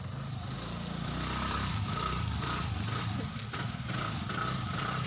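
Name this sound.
scooter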